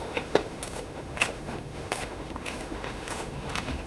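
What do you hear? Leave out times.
Mouth sounds of a person eating chicken adobo and rice by hand: biting and chewing, with irregular sharp crunches and smacks.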